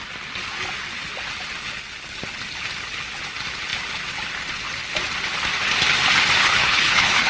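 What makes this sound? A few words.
water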